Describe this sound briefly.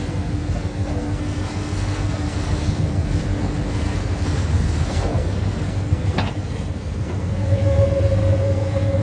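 Pilot boat's diesel engines running steadily while it holds alongside a moving ship's hull, with water rushing between the hulls.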